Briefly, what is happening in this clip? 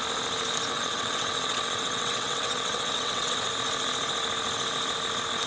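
Steady mechanical hum with several held tones.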